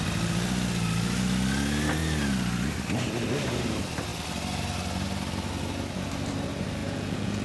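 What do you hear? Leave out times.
Two motorcycles, a 2016 Kawasaki Z250 and a 2013 Honda CBR1000RR, idling steadily.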